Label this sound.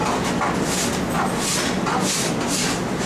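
kitchen tool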